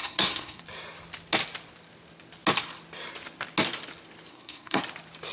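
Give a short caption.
Chopping saplings and brush with a hand tool.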